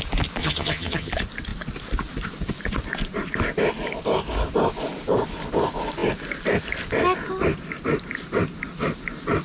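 A Bernese Mountain Dog panting close to the microphone, in quick, even, rhythmic breaths that start about three and a half seconds in. Before that there are sharp clicks and rustles as the dog moves in the grass.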